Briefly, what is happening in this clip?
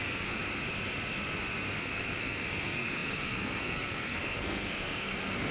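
Electric motor and propeller of a Slow Stick RC plane in flight, heard from a keychain camera on the airframe: a steady high whine that drifts slightly in pitch over loud rushing air noise.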